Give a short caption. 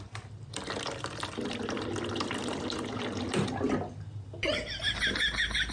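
Water dispenser tap pawed open by a cat, with clicks of the plastic tap lever and a short run of water.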